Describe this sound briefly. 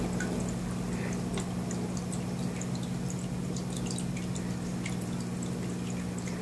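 Aquarium sounds: a steady low hum with faint, scattered drips and small ticks of water.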